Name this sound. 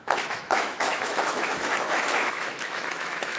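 applause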